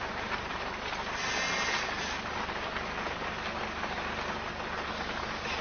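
Steady low hum of an idling vehicle engine under an even noisy wash, with a brief hiss about one and a half seconds in.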